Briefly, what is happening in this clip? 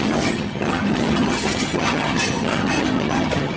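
Bangladesh Railway Intercity passenger coaches rolling past close by, the wheels clicking steadily over the rail joints under a continuous rumble.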